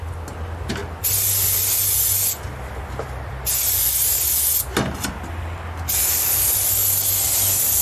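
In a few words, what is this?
aerosol spray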